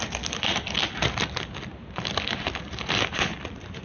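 Thin plastic wrapper crinkling and crackling as it is handled and pulled open, a run of sharp crackles that eases off briefly about halfway and picks up again.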